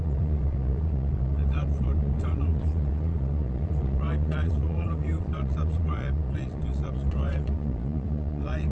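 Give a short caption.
Steady low engine and road rumble inside a moving vehicle's cab, heard while driving on a motorway. A voice talks on and off over it.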